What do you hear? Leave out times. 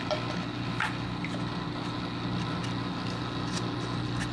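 Light plastic clicks and taps from handling a Coralife BioCube protein skimmer's body, its bottom cap and air hose, over a steady low hum.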